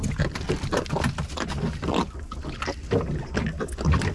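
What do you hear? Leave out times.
Irregular knocks and slaps on a small boat, over a low rumble of wind and water against the hull.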